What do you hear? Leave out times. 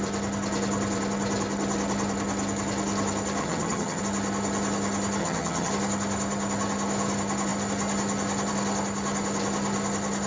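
Round-column mill-drill running steadily with a 12 mm end mill taking a 0.5 mm cut in steel plate: a constant motor hum under the even hiss of the cutter in the metal as the table is fed by hand.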